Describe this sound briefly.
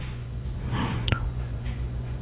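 A few faint, sharp clicks from computer input.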